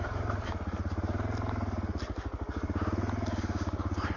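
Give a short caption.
Suzuki DR-Z400S single-cylinder four-stroke engine running steadily while the bike is ridden over rocky single-track, with scattered clicks and knocks.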